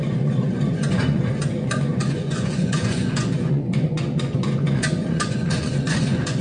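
Spoon stirring and scraping ground-beef sauce in an aluminium pot, many short scrapes and clicks, over a steady low hum.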